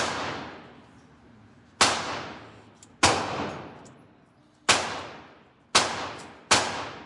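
Six pistol shots fired from another lane of an indoor shooting range, irregularly spaced, each with a long echoing tail off the range walls.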